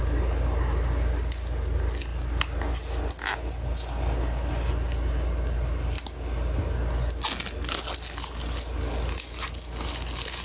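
Clear plastic shrink wrap crinkling and tearing as it is peeled and cut off a small cardboard box, in irregular crackles and snips, over a steady low rumble.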